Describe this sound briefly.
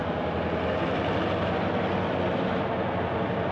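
EMD 567 diesel locomotive engines running hard in a steady, loud drone as they try to restart a stalled heavy train on a steep grade.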